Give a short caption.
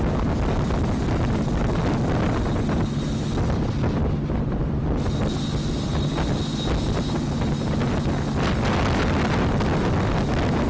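Loud, constant wind rumble on the microphone over the steady drone of a motorboat's engine under way.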